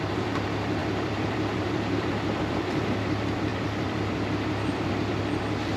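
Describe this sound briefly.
Steady hum and hiss of a petrol pump dispensing gasoline into red plastic gas cans.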